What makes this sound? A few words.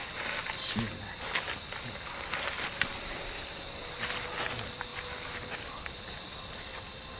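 insects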